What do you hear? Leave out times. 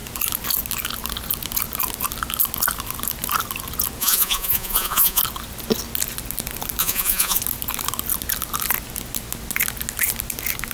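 Close-up clicking and crunching of teeth biting and prying at an acrylic fingernail, a rapid, irregular run of small sharp clicks right at the microphone.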